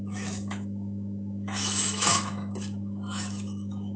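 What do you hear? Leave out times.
Laptop motherboard being handled and turned over on a wooden bench board: a few brief scrapes and rustles.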